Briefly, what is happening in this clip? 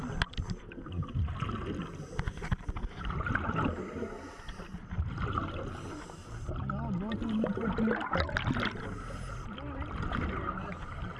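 Diver breathing underwater through a full-face mask.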